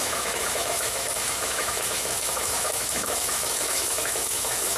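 Dough deep-frying in a pot of hot oil: a steady sizzle dotted with many small crackles and pops.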